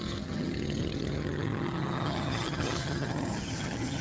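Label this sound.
buggy engine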